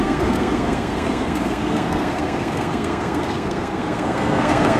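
Class 47 diesel locomotive's Sulzer twelve-cylinder engine running as the locomotive moves along the platform, a steady rumble with a held low drone, growing louder about four and a half seconds in.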